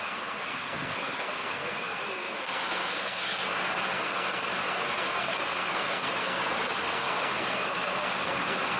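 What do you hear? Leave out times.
Fire-ground noise: a fire engine's engine running steadily to drive its pump, with hissing from water spray and steam on the burning roof.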